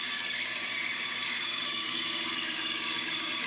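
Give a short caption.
Band saw running, its blade cutting a cedar board along a curved line, with a steady motor hum under the rasp of the cut.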